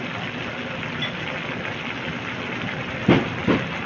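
Squid adobo simmering in a wok, the sauce bubbling and sizzling steadily. Two short knocks come close together near the end.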